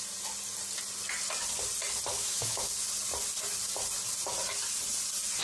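Chopped onion and spring onion frying in oil in a non-stick pot, with a steady sizzle. A wooden spatula starts stirring about a second in, tapping and scraping against the pan in short strokes.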